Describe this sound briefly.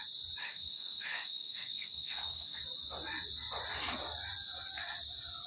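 Steady high chirring of crickets, with many short irregular smacking and clicking sounds from cats eating.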